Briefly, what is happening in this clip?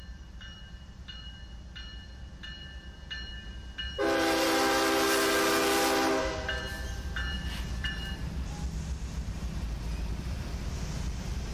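The leading Norfolk Southern ES40DC's Nathan K5HL five-chime horn sounds three blasts at a grade crossing.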